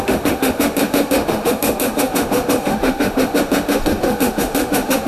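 Brother SE600 embroidery machine stitching a design: the needle strokes up and down in a rapid, even rhythm, with a steady tone underneath.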